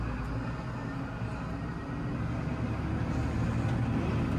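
Tractor engine running steadily, heard from inside the cab as the tractor drives.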